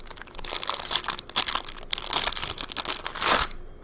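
Foil wrapper of a 2017-18 Upper Deck SP Game Used hockey card pack crinkling and crackling as it is opened and the cards are pulled out. The crinkling is loudest about three and a half seconds in, then eases off.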